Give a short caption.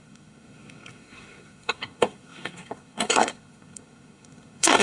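Scattered light clicks and taps of small tools and a plastic action figure being handled.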